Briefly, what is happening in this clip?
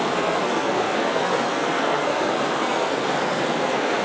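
Water pouring over a dam's spillway.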